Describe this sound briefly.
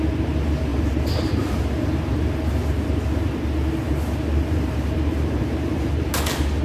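A machine running with a steady low hum, and a few faint clicks and knocks over it.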